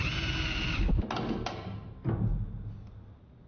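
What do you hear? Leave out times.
Power tool in a metal workshop running in three bursts: two short runs.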